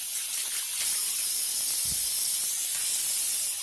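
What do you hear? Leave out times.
Kitchen tap running hard into a stainless steel sink, a steady rushing splash.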